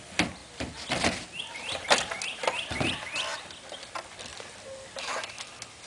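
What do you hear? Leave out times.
Knocks and thumps from children clambering over a wooden swing set and plastic playhouse, several in quick succession.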